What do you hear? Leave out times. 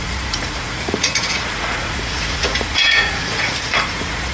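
Metal clicks and clanks from an oscilloscope chassis and its parts being handled and set down on a workbench.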